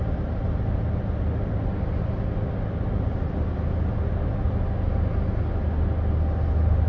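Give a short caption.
Low, steady rumble of the cruise ship Norwegian Dawn's machinery, with a faint hum over it, swelling and easing slightly as the ship moves slowly in to dock.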